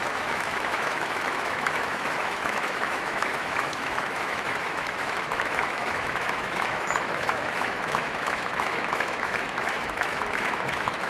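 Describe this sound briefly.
Concert audience applauding.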